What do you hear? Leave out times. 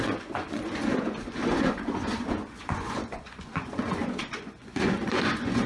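Plastic ride-on toy car rolling over a hardwood floor, its wheels rumbling and rattling unevenly.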